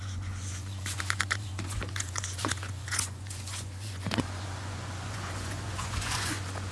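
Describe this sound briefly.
Hands rubbing and handling vinyl seat upholstery, with scattered clicks and knocks.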